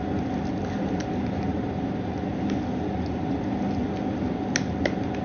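Wet rice stuffing squishing and clicking softly as fingers pack it into a hollowed zucchini (koosa) for mahshi, with two sharper clicks about four and a half seconds in.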